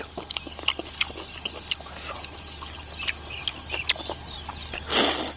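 Close-miked eating of a soup-cooked goat trotter by hand: wet mouth clicks and smacks as meat is chewed and pulled from the bone, with one longer slurping suck about four and a half seconds in.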